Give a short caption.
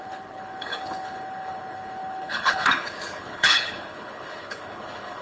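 Crockery being handled.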